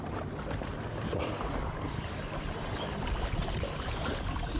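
Wind on the microphone and water lapping, with a spinning reel being wound from about one and a half seconds in, a faint whir, as a small fish splashes on the line.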